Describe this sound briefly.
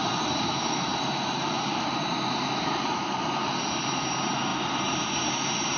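Chinook helicopter's twin turboshaft engines running on the ground with the rotors turning: a loud, steady turbine whine with several high held tones over a dense rushing noise, holding level throughout.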